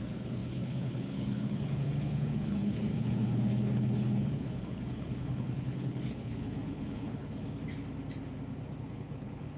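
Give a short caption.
Bus engine hum and road noise while the bus is driving.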